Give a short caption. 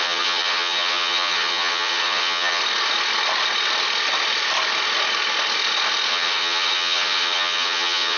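Small electric motors of a miniature RC jaw crusher and its conveyor belts running steadily, a continuous whirring hum with a thin high whine, as they carry crushed rock.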